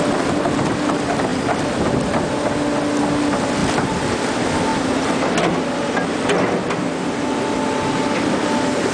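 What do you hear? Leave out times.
A Volvo crawler excavator's diesel engine running with its hydraulics working, the engine note rising and falling under load, over water rushing through a breached beaver dam.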